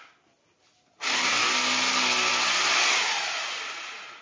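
Corded electric drill boring into a wall: it winds down at the start, then after a short pause starts abruptly about a second in, runs steadily for about two seconds and winds down again near the end.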